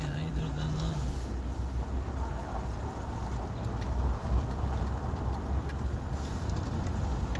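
Car interior noise while driving on an unpaved gravel road: a steady low rumble of engine and tyres on loose stones, with a few faint knocks.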